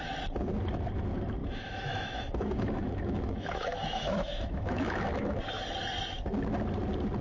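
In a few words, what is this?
scuba regulator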